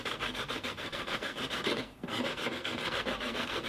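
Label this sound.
sander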